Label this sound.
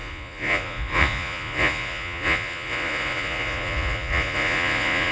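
motorcycle engine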